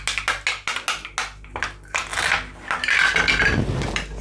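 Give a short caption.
Hard plastic toy fruit and vegetable pieces clicking and clattering as they are handled, knocked together and set down, in quick runs of sharp taps with a few short scrapes.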